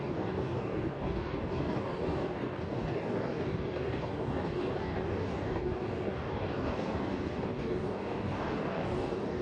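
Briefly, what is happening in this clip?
CSX freight train rolling steadily past a grade crossing, its covered hoppers, tank cars and autoracks giving a continuous loud rumble of steel wheels on the rails.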